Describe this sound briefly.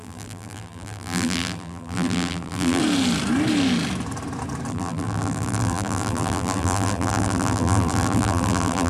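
Drag racing engines. Short throttle blips come first.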